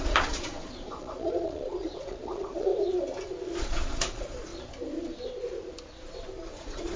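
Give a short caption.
Domestic roller pigeons cooing over and over, a low wavering call. Several loud rustling knocks break in.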